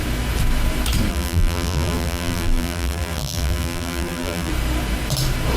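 Three faint, separate clicks of a computer mouse over near silence: buttons being clicked in a software form.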